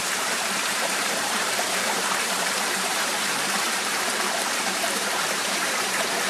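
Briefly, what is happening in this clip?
Steady rushing of a tall waterfall.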